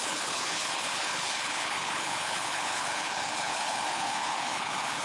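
Small gas-turbine engine of a large-scale RC Bell JetRanger model helicopter running steadily on the ground with its main rotor turning: a thin high whine over a steady rushing hiss.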